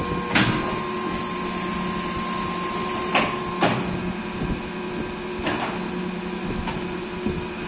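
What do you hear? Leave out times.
Automatic concrete block making machine running.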